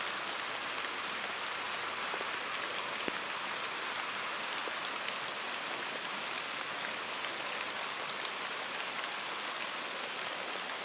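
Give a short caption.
Steady rain falling: an even hiss with scattered louder ticks of drops.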